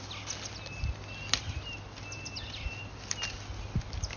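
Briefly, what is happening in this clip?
Dry grass and leaf litter rustling and crunching underfoot and in the hand, with irregular sharp snaps and crackles, as dry tinder and a stick are gathered on foot. Small birds chirp faintly now and then.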